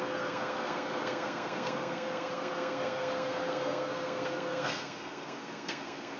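A Blanchard 22K-42 vertical-spindle rotary surface grinder running with a steady hum. The hum cuts off with a click about four and a half seconds in, and the machine noise drops a little.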